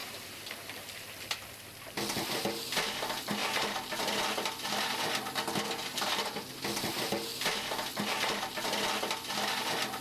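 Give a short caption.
Dump truck tipping a load of broken stone: rock clattering and sliding down the bed and the bank in a dense run of knocks and rushing, over a steady engine drone.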